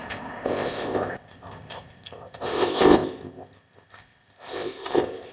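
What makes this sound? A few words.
slurping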